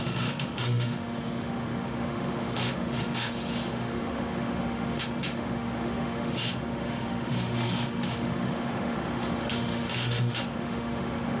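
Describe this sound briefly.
Microwave oven running with its steady electrical hum while a Samsung 850 Evo SSD inside arcs, giving irregular sharp snaps and crackles that come in clusters as the drive's connector burns.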